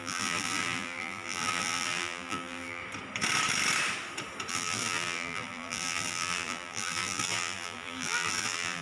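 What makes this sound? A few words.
ratchet wrench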